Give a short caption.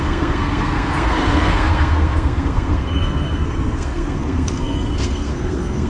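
Road traffic noise: a steady low engine rumble.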